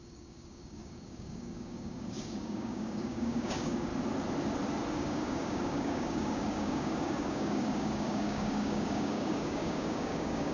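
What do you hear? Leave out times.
Korail electric locomotive No. 8501 powering up with its main circuit breaker closed.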